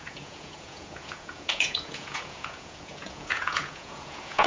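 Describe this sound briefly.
Eggs being cracked and separated by hand over a ceramic bowl: a few sharp, separate clicks and knocks of eggshell and pottery.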